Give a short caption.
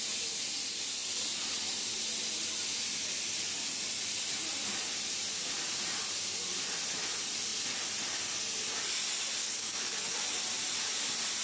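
Steady hiss of steam escaping from NSW 4-6-2 steam locomotive 3801 standing at the platform. A single sharp knock sounds late on.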